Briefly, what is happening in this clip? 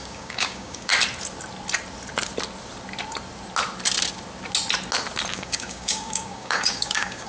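Scattered sharp clicks and crinkles of a plastic surprise-egg capsule being gripped and pried at, with its foil wrapper rustling.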